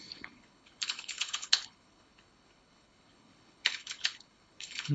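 Computer keyboard typing in short bursts of quick keystrokes: a run about a second in, another a little before four seconds, and a short one near the end.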